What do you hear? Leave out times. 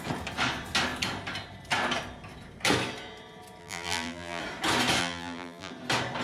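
Stainless steel grill grates clanking and scraping against the gas grill's frame and each other as they are set back in place with metal tongs: a string of irregular metallic knocks with a few longer scrapes.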